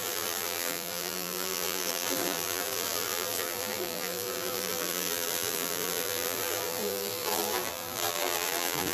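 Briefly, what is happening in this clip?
Upright bagless vacuum cleaner running with a steady motor whine while its floor head sucks up a pile of glittery grit and small hard bits, which crackle, rattle and crunch through the nozzle.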